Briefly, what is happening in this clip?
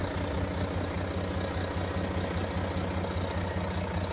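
Volvo FM 500's 13-litre straight-six diesel engine idling steadily, heard close up from the open engine bay.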